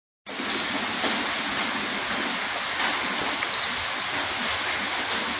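Two short, high-pitched beeps from an Alpicool portable fridge's control panel, about three seconds apart, over a steady background hiss.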